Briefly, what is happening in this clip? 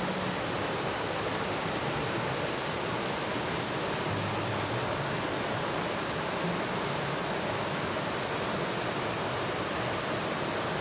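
Shallow mountain stream water rushing and gurgling over rocks, a steady, even rush.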